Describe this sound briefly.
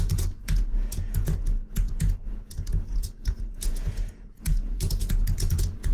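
Typing on a computer keyboard: quick, irregular runs of keystrokes with short pauses between them.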